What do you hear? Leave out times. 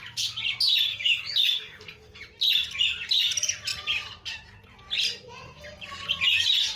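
Budgerigars chattering and warbling without pause, a rapid run of chirps and squawks.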